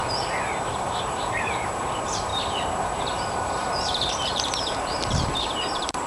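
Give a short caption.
Small songbirds chirping and calling on and off, several short calls at a time, over a steady faint background hiss of outdoor ambience.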